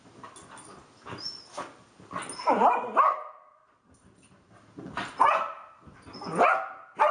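Miniature Australian Shepherd barking in several sharp bursts, with short scuffling noises before them. The barking is excited, set off by quick hand movements that trigger her herding prey drive to chase and nip.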